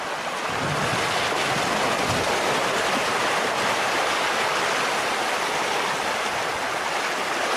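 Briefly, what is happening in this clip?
Steady rush of river water flowing past a bridge pier, carrying broken ice floes.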